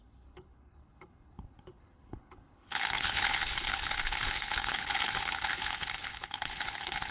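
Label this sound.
metal jangle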